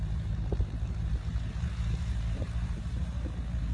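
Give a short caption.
An engine running steadily at a constant speed.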